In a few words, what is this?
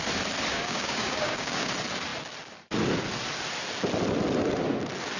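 fireworks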